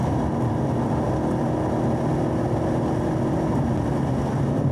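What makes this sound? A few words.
car engine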